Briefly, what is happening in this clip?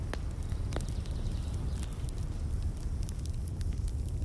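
Wood fire burning in a small metal camp stove, crackling with scattered sharp pops over a low steady rumble.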